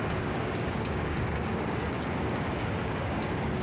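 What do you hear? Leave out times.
Steady rush of falling water from Nevada Fall, an unbroken hiss with a deep rumble under it.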